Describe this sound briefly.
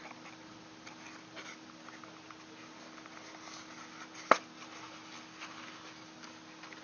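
A small toy car being handled in the fingers: a few sharp clicks and taps.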